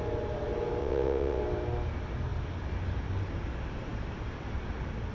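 A distant train horn holds a steady chord of several tones and cuts off about one and a half seconds in, over a low rumble.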